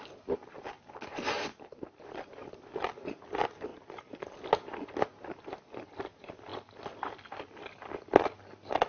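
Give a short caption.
Close-miked biting and chewing of a fried chicken drumstick: irregular crisp crunches of the fried coating, with a few louder bites along the way.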